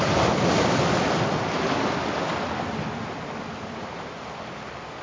溪口, 淡水區, New Taipei City - sound of the waves
Sound of the waves, coastal
Zoom H2n MS+XY
New Taipei City, Tamsui District, 21 November 2016, 16:28